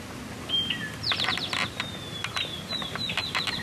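Birds calling: a short high whistle about a second in, then a long run of quick, high chirping notes that slowly fall in pitch until near the end.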